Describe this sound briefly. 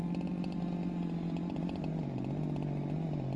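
Neo-Tec 395-clone two-stroke chainsaw cutting into a log under load, its engine note wavering as the chain bites.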